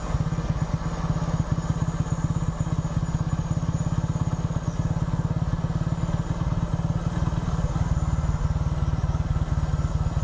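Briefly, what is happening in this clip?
Motorcycle engine running steadily while the bike is ridden along at an even pace.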